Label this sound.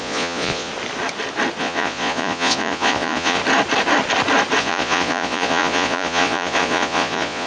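bow saw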